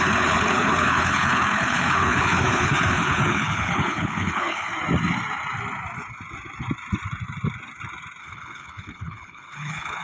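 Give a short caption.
Massey Ferguson 375 tractor's diesel engine running under load as its front blade pushes soil.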